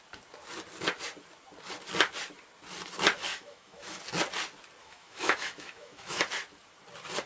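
Kitchen knife slicing through a head of white cabbage onto a plastic cutting board, a crisp crunch about once a second.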